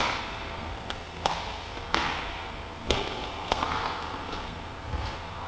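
Badminton rally: racket strings strike the shuttlecock in quick exchange, about seven sharp cracks roughly one each second, each ringing briefly in the hall.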